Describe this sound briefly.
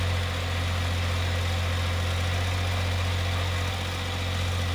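John Deere 1545 front mower's diesel engine running steadily, with two slight dips in level while the MCS 600 bagger's hopper is raised on its hydraulic dump.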